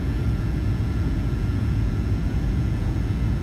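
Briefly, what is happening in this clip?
Boeing 737-800 cabin noise from a window seat over the wing during the descent to land: the CFM56-7B engines and airflow make a steady low rumble with a faint steady whine above it.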